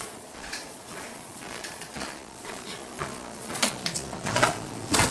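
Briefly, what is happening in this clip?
A door being handled and footsteps going down basement stairs.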